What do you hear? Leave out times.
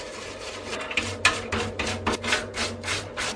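Hand cleaning of rusty door-lock parts. First come a few short scraping strokes.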